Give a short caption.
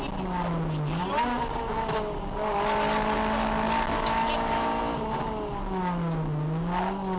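Honda Civic rally car's engine heard from inside the cabin, driven hard on a rally stage: its pitch climbs steadily through each gear and drops sharply at each upshift, several times over, with brief dips and recoveries where the driver lifts or changes down for corners.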